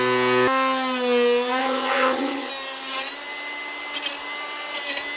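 Handheld rotary power tool with a carving bit grinding detail into a wood carving. Its motor whine sags and recovers in pitch as the bit bites into the wood, then about three seconds in settles into a steadier, quieter whine.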